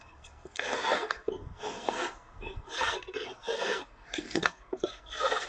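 Draw knife shaving an ash longbow stave clamped in a shaving horse, in a series of scraping strokes about one a second. The strokes take off corners and high spots to round the stave.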